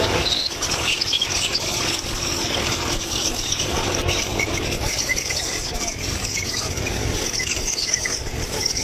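Compressed air hissing steadily from a blow gun as a stripped diesel engine block is blown clean, the hiss wavering a little as the nozzle moves over the block.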